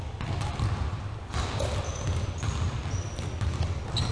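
A badminton rally on a hardwood gym floor: sharp racket hits on the shuttlecock every second or so and short sneaker squeaks, over a steady low rumble in the hall.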